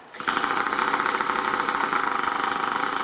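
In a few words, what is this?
model engine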